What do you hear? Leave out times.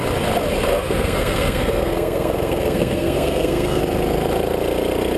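Gas go-kart engine running hard under the driver.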